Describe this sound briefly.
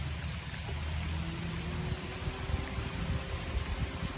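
Steady rain falling on trees and leaf-covered ground, an even hiss over a low, uneven rumble.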